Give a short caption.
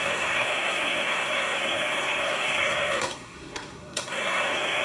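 Entech power-line noise sniffer sounding the electrical noise on the AC line through its speaker: a steady hiss with a buzzing hum.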